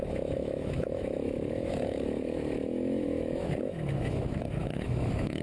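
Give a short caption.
Kawasaki KX450F motocross bike's single-cylinder four-stroke engine running hard. Its revs climb and drop over and over as the throttle is opened and shut.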